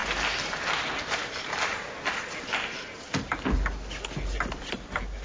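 Crowd applause dying away after a point. A little past halfway, a table tennis rally starts: the ball clicks sharply off rackets and table in quick alternation.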